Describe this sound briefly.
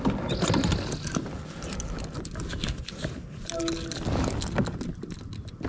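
Clicks, light metallic rattles and rustling from hands handling a bass in a rubber landing net and working fishing pliers to unhook a crankbait.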